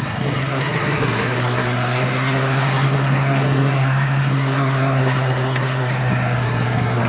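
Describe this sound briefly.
Vehicle engine running with a steady low hum, heard from inside the cab while driving.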